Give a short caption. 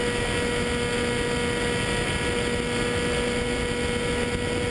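Skywalker 1880 FPV plane's electric motor and propeller running at a steady cruise, heard from on board. It makes a constant whine over a rush of passing air.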